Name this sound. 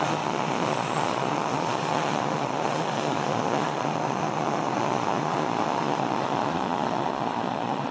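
river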